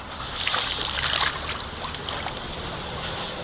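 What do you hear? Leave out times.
German Shepherd digging in sand, with short bouts of scraping and scattered sand from its paws, over small waves lapping at the shore.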